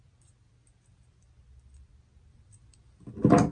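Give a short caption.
Round-nose jewelry pliers handled over a wooden table.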